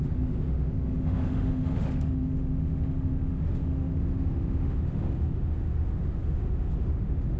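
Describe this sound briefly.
Interior of a moving city bus: a steady low rumble of engine and tyres, with a faint whine that slowly drifts in pitch as the speed changes.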